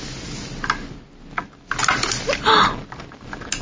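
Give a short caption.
Computer keyboard keys clicking and rattling irregularly under a kitten's paws and body as it shifts on the keyboard, with soft rustling.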